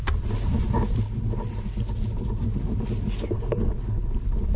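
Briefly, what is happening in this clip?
Wind buffeting the camera microphone in a steady low rumble, with scattered crackles and swishes of dry prairie grass brushed aside by people walking through it.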